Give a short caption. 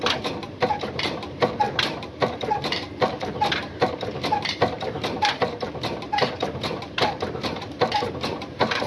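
Old Ruston stationary diesel engine running steadily, an even repeating beat under a dense mechanical clatter.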